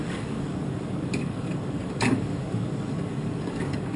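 Hand screwdriver driving screws into the sheet-metal burner box of a gas-fired heater: a few light metallic ticks, the loudest about two seconds in, over a steady low hum.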